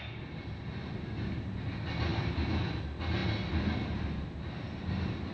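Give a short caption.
Freight cars of a Norfolk Southern mixed freight train rolling past, a steady rumble of steel wheels on rail.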